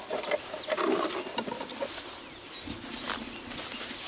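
Black plastic frame feeder being handled, giving a few sharp clicks and knocks in the first second or so, then soft rustling. A faint high repeating chirp sounds in the background and stops about two seconds in.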